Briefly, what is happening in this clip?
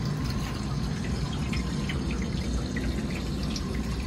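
Water dripping and trickling, many small drips scattered over a steady low hum.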